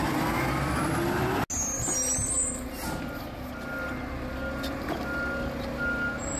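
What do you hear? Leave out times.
Garbage truck's engine running, with scattered clanks and knocks.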